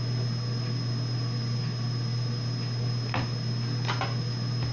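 Steady low hum with a thin high tone over it, and three or four light clicks in the second half as Pokémon trading cards are handled.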